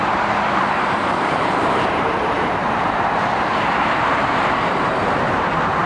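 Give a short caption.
Steady traffic noise of lorries and cars passing on a dual carriageway: continuous tyre noise with the low drone of the lorries' diesel engines running under it.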